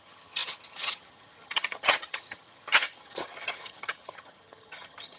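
A folding wooden slat-top camp table being unfolded and set down on gravel: a run of sharp knocks and clatters from its slats and metal legs. Under it, a steady high-pitched insect trill.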